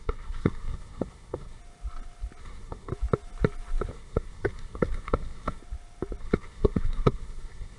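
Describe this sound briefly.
Mountain bike rattling and clattering as it descends a rough, rocky dirt trail: a dense run of irregular knocks over a low rumble, with a faint steady tone.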